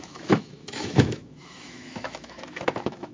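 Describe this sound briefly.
A sealed cardboard case of trading-card hobby boxes being opened and unpacked by hand: repeated tearing, crinkling and scraping of cardboard and wrapping.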